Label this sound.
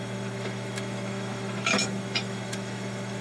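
tap water, microwave oven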